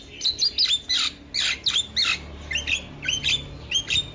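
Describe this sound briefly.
Young Javan myna singing vigorously: a rapid, almost unbroken run of varied chattering notes, squawks and whistles.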